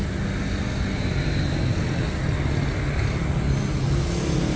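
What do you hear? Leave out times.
Road traffic on a city street: cars passing with a steady low rumble.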